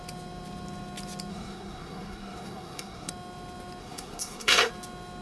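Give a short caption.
Hands handling and rubbing a polished metal hammer head: faint rubbing and light clicks over a steady hum.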